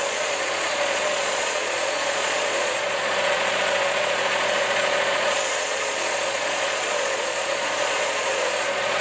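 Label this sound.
belt sander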